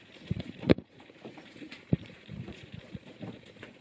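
Footsteps of people walking on a staircase: irregular thuds and knocks, the loudest a sharp knock about half a second in.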